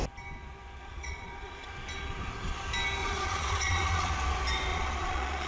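A loud train rumble cuts off abruptly just after the start, giving way to Norfolk Southern diesel freight locomotives rolling past. Their low engine rumble builds, with steady high tones over it and regular clacks a little under a second apart as wheels cross rail joints.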